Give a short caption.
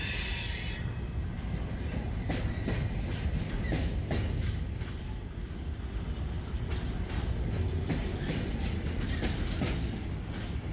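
Loaded container flat wagons of a freight train rolling past close by: a steady heavy rumble with the wheels clacking over rail joints.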